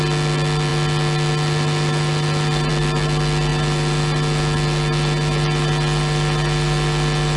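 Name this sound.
mains hum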